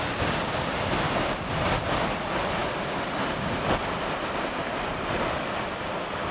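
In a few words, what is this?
rushing noise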